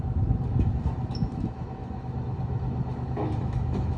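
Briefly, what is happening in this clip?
FV432 tracked armoured vehicle running, with clanks and squeaks from its tracks as it comes off a low-loader's ramp.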